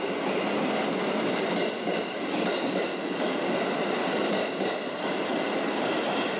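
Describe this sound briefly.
JR 211 series electric train pulling out and gathering speed: a rumbling run with a hum that rises in pitch.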